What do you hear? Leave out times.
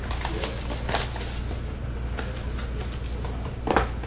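Clear plastic shrink-wrap being torn off a trading card box and crumpled by hand: scattered crinkles and crackles.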